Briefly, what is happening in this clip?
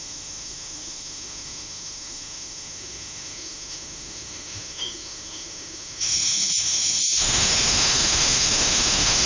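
Pressure cooker whistle going off as it vents steam through its weight valve.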